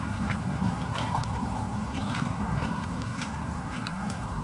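Hands and bare feet sloshing through shallow, muddy rice-paddy water, short irregular splashes and squelches over a steady low rumble.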